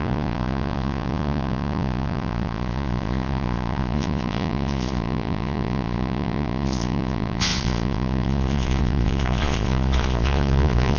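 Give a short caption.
Rear-loader garbage truck's diesel engine idling with a steady hum.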